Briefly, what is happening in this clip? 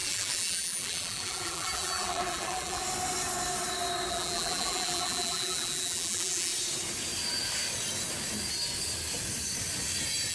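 Loaded coal train's steel hopper cars rolling past at speed: a steady rumble and clatter of wheels on rail, with wheel squeals coming and going. The squeals are high-pitched throughout.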